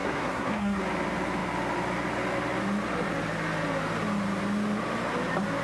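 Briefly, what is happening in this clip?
Off-road 4x4 engine running steadily, its pitch rising and falling slightly, while the vehicle is pulled along on a strap or cable.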